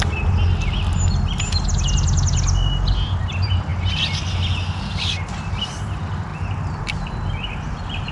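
Small birds chirping, with one fast trill about one and a half seconds in, over a steady low rumble. A few sharp clicks are heard, the loudest near the end.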